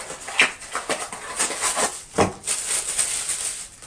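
A small cardboard box being opened by hand and a power adapter taken out of its packaging: irregular rustling, crinkling and small scrapes and clicks, with a thump about two and a half seconds in.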